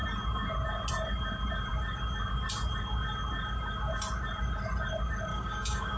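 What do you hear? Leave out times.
Kansas City Southern diesel locomotives running at low speed while switching: a steady engine rumble and hum.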